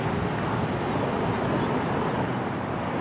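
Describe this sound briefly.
Steady rumble of highway traffic.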